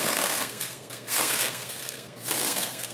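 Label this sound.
packing paper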